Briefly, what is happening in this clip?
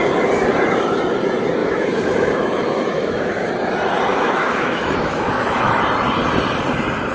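The turbine engine of a radio-controlled Saab Viggen model jet running at low power as the model taxis.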